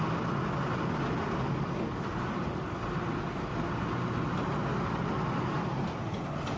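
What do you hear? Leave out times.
Diesel engine of an Escorts hydra pick-and-carry crane running steadily while it works a lift.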